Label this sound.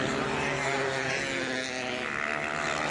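dirt bike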